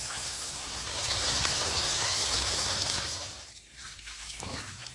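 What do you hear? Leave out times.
Water running from a kitchen tap into a sink, with a few knocks and clatters.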